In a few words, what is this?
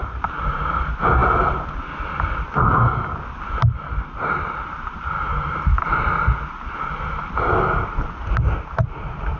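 mud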